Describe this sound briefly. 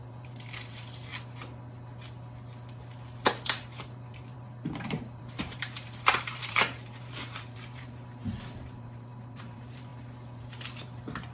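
Plastic packaging being cut and pulled off an office-chair backrest.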